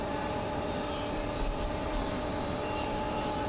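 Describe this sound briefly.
Bandsaw running steadily with a level motor hum.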